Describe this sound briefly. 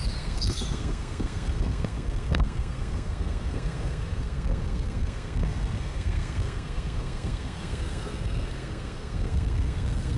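Motorbike riding in traffic, heard from the rider's own bike: a steady, loud low rumble of wind on the microphone and engine and road noise, with a few brief knocks.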